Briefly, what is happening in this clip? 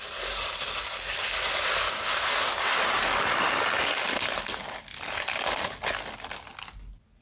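Tiny beads pouring out of a plastic piping bag onto slime.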